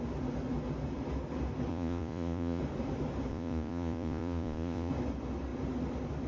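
Steady cabin noise inside an Airbus A319 climbing after takeoff: the jet engines' drone and rushing airflow heard from a window seat over the wing, with a low steady hum.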